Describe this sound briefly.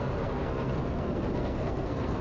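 Motorcycle engine running at freeway speed, heard from on the bike over steady wind rush.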